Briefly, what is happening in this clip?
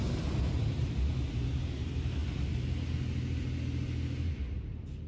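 Spray from a Wash World Razor automatic car wash hitting a truck.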